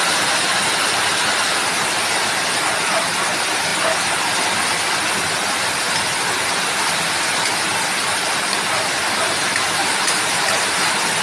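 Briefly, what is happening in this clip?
Sardines in tomato sauce sizzling and simmering in a hot wok, a steady hiss.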